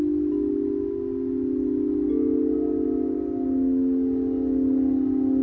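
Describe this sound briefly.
Quartz crystal singing bowls, several played at once with mallets: sustained, overlapping pure tones that ring on.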